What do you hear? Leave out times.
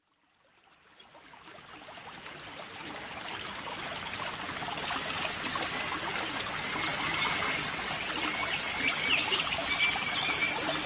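Steady trickling, bubbling water with fine crackling.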